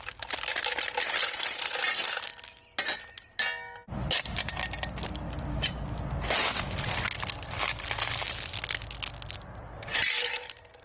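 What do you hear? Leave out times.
Rounded stones clattering and crunching in a series of loud bursts with sharp clinks, as if being scooped or shifted in and around a small steel bucket. A quieter steady hum comes before the first burst.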